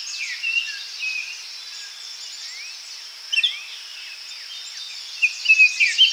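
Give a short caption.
Small birds chirping.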